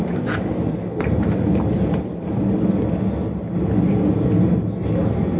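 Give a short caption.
A steady low background rumble, with a few light clicks of a metal spoon against a plastic bowl as someone eats.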